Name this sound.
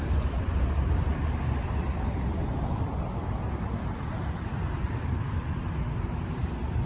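jet engine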